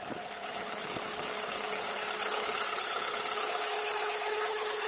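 Alfa Romeo 156's 2.0 JTS four-cylinder petrol engine idling steadily, heard from over the open engine bay, with a couple of light knocks near the start.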